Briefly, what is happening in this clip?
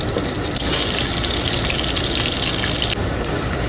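Drained rice sizzling in hot melted butter in a pot as it is stirred with a wooden spoon to brown it.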